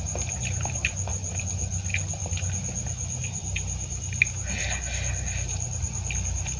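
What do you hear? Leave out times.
Fingers squelching through rice, potato curry and crushed papad on a steel plate, with chewing and small mouth clicks scattered throughout over a steady low hum and a high whine.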